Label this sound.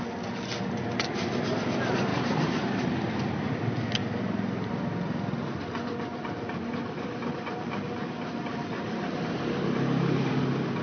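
ice chest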